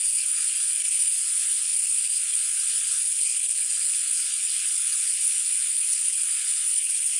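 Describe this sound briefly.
High-speed dental handpiece whining steadily at a high pitch as its bur grinds a 45-degree functional cusp bevel into the palatal cusp of a typodont upper premolar.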